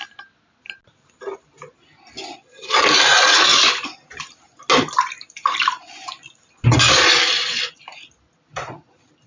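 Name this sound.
pouring water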